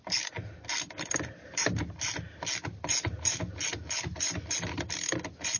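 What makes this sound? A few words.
ratchet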